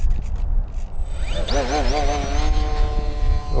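Electric RC plane's CF-2812 1400KV brushless motor and 8x6 propeller spinning up about one and a half seconds in, a fast rising whine that settles into a steady high-pitched drone at take-off power. Wind rumbles on the microphone throughout.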